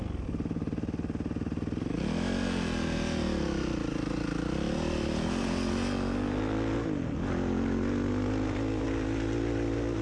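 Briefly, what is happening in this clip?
ATV engine running under way, revving up and easing off again and again as the throttle is worked, its pitch rising and falling several times.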